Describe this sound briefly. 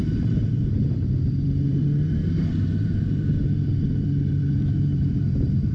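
Two-stroke snowmobile engine running under way at a fairly steady speed, heard from on board the sled.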